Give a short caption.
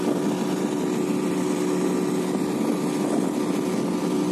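Small boat's outboard motor running at a steady cruising speed as the boat travels, its pitch and loudness holding even throughout.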